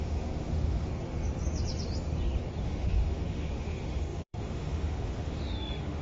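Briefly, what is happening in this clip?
Small birds chirping on and off, in short rapid trills and a few downward-slurred single notes, over a steady low outdoor rumble.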